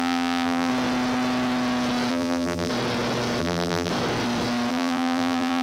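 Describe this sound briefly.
Propeller and motor of an MPx PC-6 Porter radio-controlled model airplane in flight, recorded right behind the spinning propeller: a loud, steady buzzing drone.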